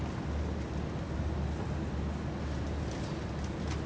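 Walk-in refrigerated cooler's fans running: a steady rushing noise over a constant low hum.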